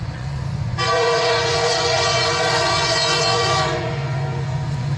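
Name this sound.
train horn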